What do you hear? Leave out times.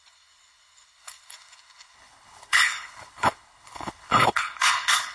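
Small metal hand tools clinking as they are set down and handled at a soldering bench.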